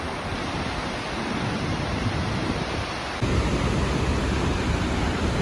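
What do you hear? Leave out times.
A waterfall's steady roar, with wind gusting on the microphone.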